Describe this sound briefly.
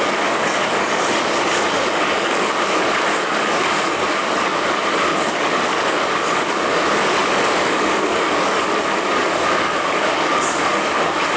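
Soviet-built 81-717/714 metro train running at speed, heard from inside the passenger car: loud, steady rumble of wheels on rail with a constant whine, and clicks of the wheels over rail joints.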